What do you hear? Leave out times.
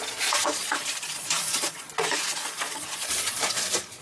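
Unpacking noises: cardboard box flaps being handled and a plastic bag rustling and crinkling as a packed machine part is lifted out and set down, with scattered small knocks and clicks.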